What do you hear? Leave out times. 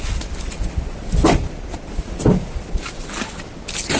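A shovel digging into a pile of loose soil, several separate scraping strokes.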